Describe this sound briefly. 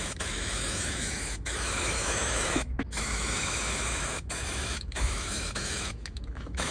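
Aerosol can of spray primer hissing in repeated passes as another coat goes on, broken by frequent brief pauses where the nozzle is let go.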